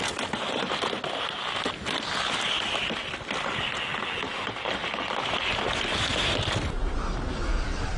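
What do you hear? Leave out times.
Wheelchair rolling fast down a ramp: a dense rattling crackle of wheels and frame running over the surface, mixed with wind rush.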